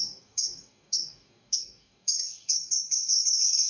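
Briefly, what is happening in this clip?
Lovebird singing 'ngekek'.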